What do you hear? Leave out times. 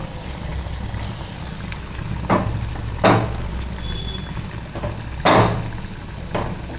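Banana and wheat-flour batter balls deep-frying in hot oil in a kadai: a steady sizzle and bubbling.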